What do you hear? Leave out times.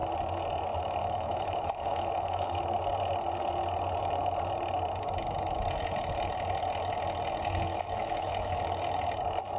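Steady wind rush and rolling tyre and drivetrain noise on the mic of a bicycle-mounted action camera riding along a paved path, with a few faint clicks.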